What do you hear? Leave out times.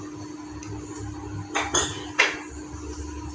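Handling noise from a toy RC helicopter and its foil-lined cardboard box being moved on a table.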